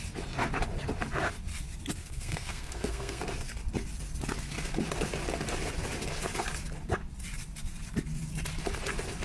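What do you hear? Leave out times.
Hands squeezing and crumbling soft, powdery white blocks dusted with glitter: irregular soft crunches and crackles as the blocks break apart into loose powder, with a few sharper cracks scattered through.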